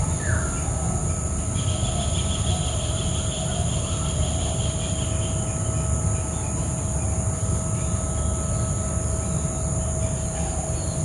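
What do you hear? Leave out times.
Outdoor ambience: a steady high-pitched insect drone, with scattered bird chirps now and then over a constant low rumble.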